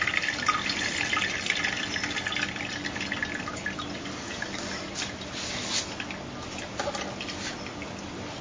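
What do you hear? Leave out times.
Dashi broth being poured through a cloth strainer into a pot.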